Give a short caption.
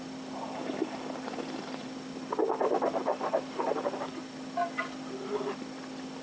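Wet slurping and swishing as a mouthful of white wine is drawn over the tongue with air and worked around the mouth while tasting, in several short, irregular bouts. A steady low electrical hum runs underneath.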